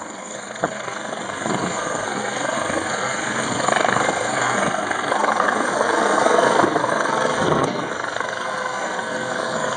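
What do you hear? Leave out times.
Helicopter hovering close overhead: a loud, continuous rotor and engine noise that swells and dips in level.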